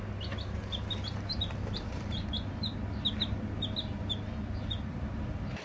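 Chicks a couple of days old peeping: a quiet, steady run of short, high peeps, several a second, over a low steady hum.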